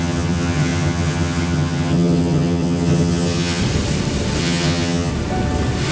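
Ocean surf breaking and washing on a beach, with strong wind buffeting the microphone as a heavy low rumble. The hiss of a wave's wash swells about halfway through.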